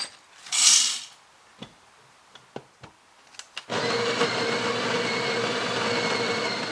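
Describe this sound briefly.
Coffee beans rattling into a small cup in a few short pours.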